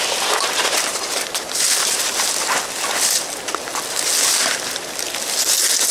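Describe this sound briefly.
Rustling and crunching in dry fallen leaves, with scattered sharp cracks of sticks, as someone moves about, sets down a backpack and clears sticks off the forest floor.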